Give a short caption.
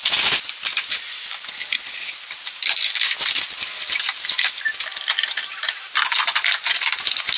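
Hard plastic and metal parts of a car's battery tray, air filter box and battery being handled and fitted back into the engine bay.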